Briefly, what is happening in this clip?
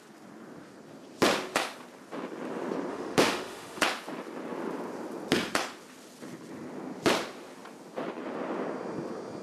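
Aerial fireworks.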